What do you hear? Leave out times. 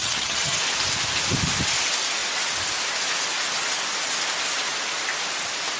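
Heavy rain falling steadily on the shed roof and the ground.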